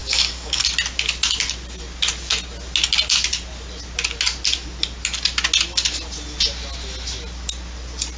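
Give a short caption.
Typing on a computer keyboard.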